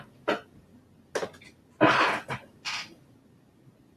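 A person's breathing and mouth noises close to the microphone: a handful of short, noisy puffs like sniffs or exhales, the loudest about two seconds in.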